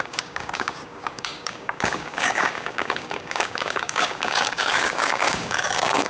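A packet of instant hot cereal being torn open and handled: the wrapper crinkles and crackles, with many small sharp clicks, busiest in the second half.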